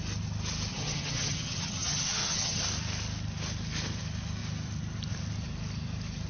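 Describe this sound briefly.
A motor running steadily with a low, even hum.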